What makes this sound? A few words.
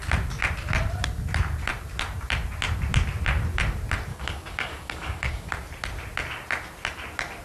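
clapping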